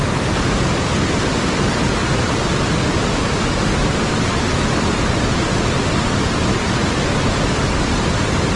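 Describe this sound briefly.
Rushing whitewater of a river cascade pouring over rocks: a loud, steady, unbroken roar of water.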